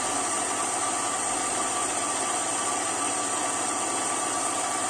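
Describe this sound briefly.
A few clicks and knocks.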